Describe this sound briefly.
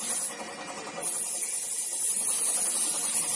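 Spray gun hissing as paint is sprayed onto a motorcycle fuel tank.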